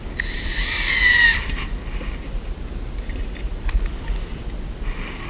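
Porter-Cable cordless drill/driver motor whirring in a short run, rising in pitch, as it drives a screw up into the drywall ceiling, then a fainter second run near the end. A sharp click about three and a half seconds in.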